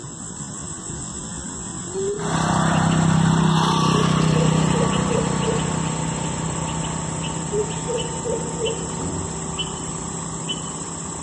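Steady high chirring of crickets outdoors. About two seconds in, a louder swell of noise with a low hum rises, peaks and fades away over several seconds. Faint short chirps are scattered through it.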